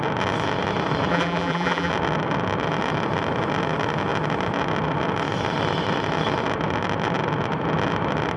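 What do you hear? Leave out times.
Steady in-flight noise inside a KC-135 Stratotanker's boom operator pod: rushing airstream and jet engine drone.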